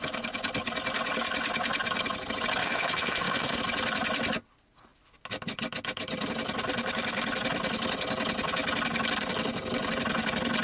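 Stanley spokeshave shaving padauk in quick, even, repeated strokes. The strokes stop for under a second about four and a half seconds in, then carry on.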